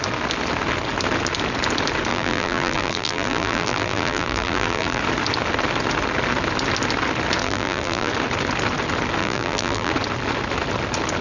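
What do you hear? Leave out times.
Soft rain falling steadily: an even hiss with many scattered sharp drop ticks.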